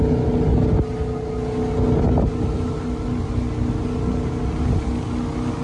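Wake boat's engine running at a steady drone under the rushing of its churning wake and wind on the microphone, with two brief knocks about a half and two seconds in.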